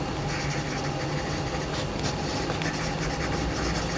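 Graphite pencil writing words by hand on thick dot-grid journal paper (Archer and Olive): faint, irregular scratching strokes of the lead across the page.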